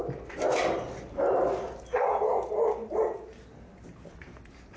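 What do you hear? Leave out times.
A dog barking.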